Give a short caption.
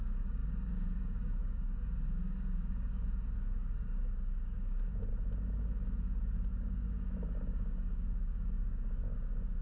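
Side-by-side UTV engines running steadily at low speed on a dirt trail, a low, even engine sound with only small swells in throttle, heard up close from the hood of the following vehicle.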